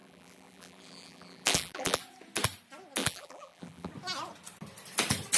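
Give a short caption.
Pneumatic brad nailer firing nails through a thin panel into a pine frame.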